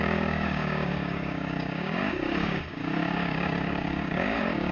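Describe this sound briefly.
Dirt bike engine running hard on a trail ride, its pitch rising and falling over and over as the rider works the throttle.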